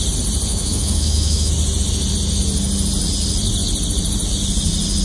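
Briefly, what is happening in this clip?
Evening chorus of autumn crickets and other insects: a dense, steady high chirring.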